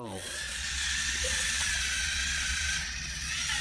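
Small electric motors of Lego Mindstorms sumo robots whirring steadily as two robots push against each other, with a short voice sound at the very start.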